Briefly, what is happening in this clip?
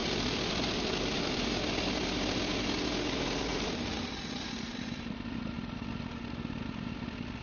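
Woodland Mills HM130MAX portable bandsaw mill's engine running, loud during two long passes of the blade through a black locust log.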